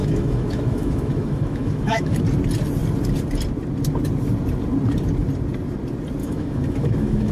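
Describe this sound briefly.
Steady low rumble of road and engine noise inside a moving car's cabin.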